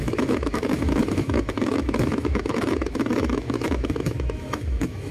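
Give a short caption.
Aerial fireworks barrage: many shells bursting in quick, overlapping succession, a continuous run of bangs and crackling.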